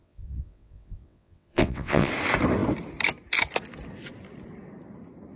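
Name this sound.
rifle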